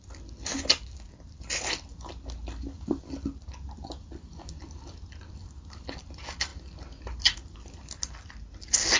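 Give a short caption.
Close-miked chewing and biting of sauce-covered barbecue pork ribs, with wet mouth smacks and clicks scattered throughout.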